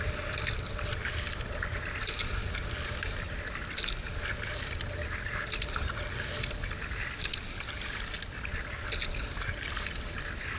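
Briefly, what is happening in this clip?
Kayak paddle strokes in calm water.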